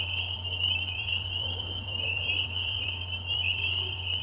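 A dense chorus of many frogs calling at once, blending into one continuous high-pitched shrill with no pause. It is a mass breeding chorus.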